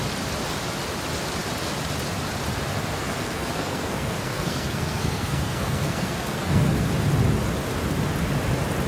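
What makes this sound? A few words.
thunderstorm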